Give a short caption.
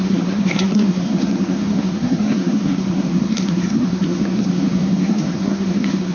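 Stir fry being spooned from a wok onto a plate of rice: soft, wet squishing plops of food and light clicks of the serving spoon against the pan, over a steady low hum.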